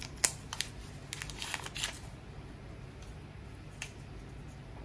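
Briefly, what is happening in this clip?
Gloved hands handling a small action-camera module and its plastic packaging: light clicks and crinkles.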